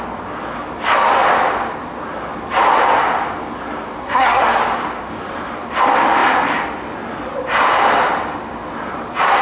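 Heavy, rhythmic breaths of a person blowing up a large balloon by mouth: a rush of breath about every second and a half, seven in all, each starting sharply and fading away.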